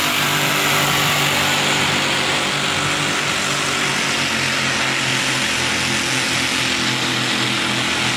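Competition pulling tractor's engine running loud and steady, its pitch holding level throughout.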